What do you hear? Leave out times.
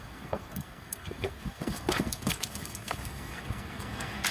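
Metal dog tags and leash clip jingling and clinking in quick, irregular clicks as a Labrador moves about, over a steady low rumble.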